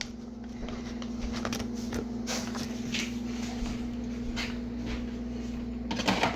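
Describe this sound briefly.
Scattered clicks and knocks of things being handled, over a steady low hum, with faint voices in the background.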